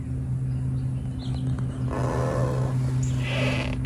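A steady low mechanical hum. About halfway through, a rustling noise swells up over it, and a few faint high chirps come through.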